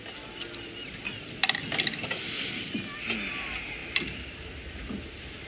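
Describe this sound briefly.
Scattered light clinks and clicks of small hard objects being handled, over a soft rustle.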